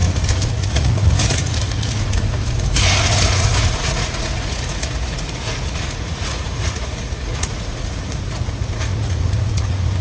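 Corned beef and instant-noodle pancakes frying in shallow oil in a nonstick pan, crackling and spitting, with a short surge of sizzling about two and a half seconds in as the silicone spatula presses and turns them.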